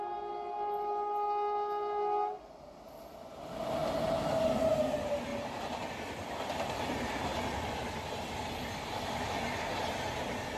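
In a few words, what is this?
passenger train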